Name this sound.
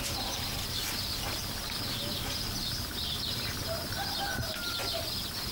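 motorcycle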